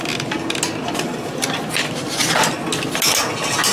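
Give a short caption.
Handling noise from a wooden winding shuttle loaded with enamelled copper wire: light scrapes and irregular clicks and taps.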